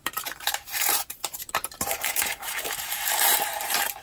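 Corrugated cardboard packaging being torn and pulled apart by hand: irregular crackles and rips, then a longer continuous tearing rasp from about halfway through.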